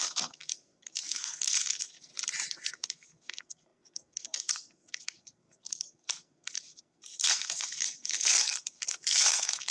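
Foil wrapper of a Panini Classics football card pack crinkling as it is handled and torn open, in irregular crackles that grow denser and louder in the last few seconds.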